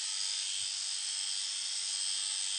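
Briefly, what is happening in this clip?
Electric sheep shears running steadily as they cut through a ram lamb's fleece: a high, even buzz.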